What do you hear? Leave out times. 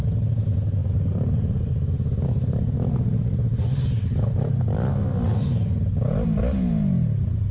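Onboard sound of a Yamaha MT-03 motorcycle being ridden through traffic: the engine runs steadily under load with wind rushing over the microphone.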